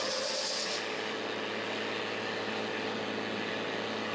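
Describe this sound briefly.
Loaded log truck's diesel engine running steadily as the truck pulls slowly along.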